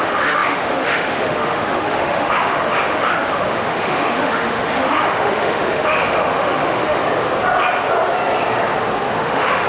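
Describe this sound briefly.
Dogs barking and yipping over and over, many short barks overlapping, over the steady chatter of a crowd.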